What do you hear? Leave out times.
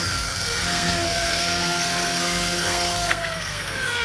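XK K110 mini RC helicopter's brushless motors and rotor blades whining steadily in flight.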